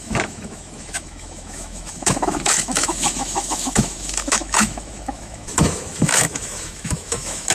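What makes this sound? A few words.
chicken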